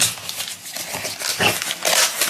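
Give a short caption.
Handling of a small cardboard blind box: a run of scrapes, taps and clicks as it is picked up and turned in the hands and its top flaps are pulled open.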